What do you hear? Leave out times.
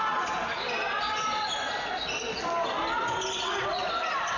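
A handball bouncing and being passed on a sports hall floor during play, with players shouting and calling, echoing in the hall.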